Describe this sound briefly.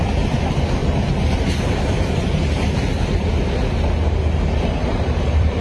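Passenger train of Bangladesh Railway coaches rolling along the rails past a station platform, a steady rumble of wheels on track.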